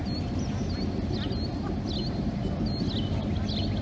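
EMD MP15DC switcher locomotive's diesel engine running steadily at idle, a low rumble, while small birds chirp repeatedly over it.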